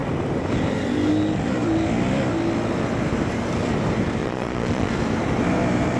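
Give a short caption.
Four-stroke 250cc motocross bike engine being ridden hard round a track.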